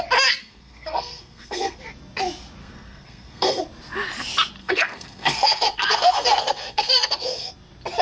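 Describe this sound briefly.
A baby laughing in many short bursts of giggles.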